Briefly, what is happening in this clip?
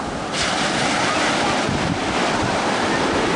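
Ocean surf breaking and washing through the shallows, with wind buffeting the microphone.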